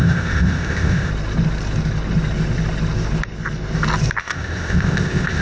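Worn front strut top-mount bearings and springs of a VW Tiguan creaking and clicking as the steering wheel is turned, over the steady low hum of the car inside the cabin. A cluster of sharp clicks and creaks comes past the middle, the loudest about four and a half seconds in. The bearings are worn, with water getting into them.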